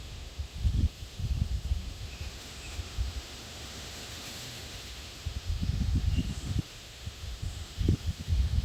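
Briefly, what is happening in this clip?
Outdoor nature ambience: leaves rustling in a breeze, with a few faint bird chirps.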